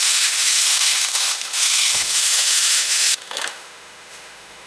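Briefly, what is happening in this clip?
Plastic cling film crinkling and rustling as it is peeled off a ball of miso dama.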